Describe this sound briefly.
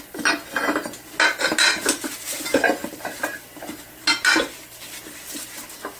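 Steel tools of a manual tire changer, its mount/demount bar and a tire iron, clanking and clinking against the center post and the steel wheel rim while a small mower tire's bead is worked over the rim. Irregular metallic knocks and scrapes, one clank ringing briefly.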